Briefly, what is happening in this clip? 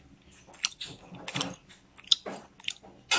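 A person chewing small seedless red grapes, with irregular wet mouth clicks as the grapes are bitten and mashed.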